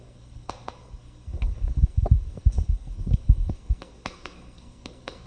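Chalk tapping and scraping on a blackboard as words are written, heard as scattered sharp clicks, with a cluster of low thumps in the middle.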